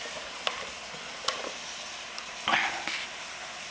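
Clear plastic hedgehog exercise ball rolling across a hardwood floor: a steady rolling hiss with a few light knocks and one louder clatter about two-thirds of the way through.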